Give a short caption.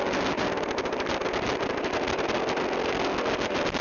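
Dirt bike engine running under a rider on a steep trail, heard from an onboard camera, with wind noise on the microphone; the engine note keeps rising and falling as the throttle changes.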